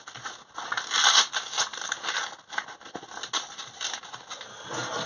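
Nylon drop-leg holster rustling and crinkling as it is handled, with irregular scrapes and small clicks.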